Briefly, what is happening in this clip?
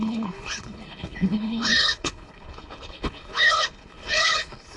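Goats bleating over and over, mostly short high-pitched calls with a few lower ones in between.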